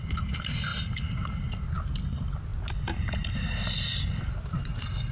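People eating with their hands: scattered small clicks and smacks of food handling and chewing over a steady low rumble, with a faint high insect-like chirp.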